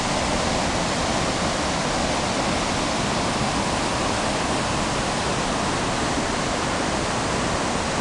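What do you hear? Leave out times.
Whitewater of a boulder-strewn mountain stream rushing over rocks and small cascades, a steady, even rush of water that never lets up.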